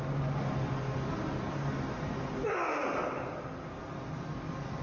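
A lifter's loud strained grunt on a heavy barbell deadlift, dropping in pitch, about two and a half seconds in, over a steady low hum.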